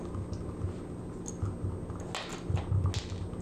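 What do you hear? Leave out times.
Standard poodle puppy chewing and mouthing at kibble and a rubber Kong toy, with irregular sharp clicks and knocks as the toy bumps on the hardwood floor.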